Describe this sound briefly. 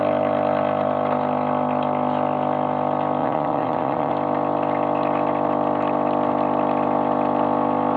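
Krups automatic espresso machine brewing: its pump cuts in suddenly and keeps up a steady buzzing hum as coffee streams from the twin spouts.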